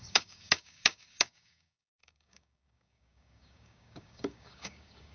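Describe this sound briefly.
A hammer and pry bar tear old wood corner trim off a wall: sharp knocks, taps and cracks of splitting wood in irregular clusters.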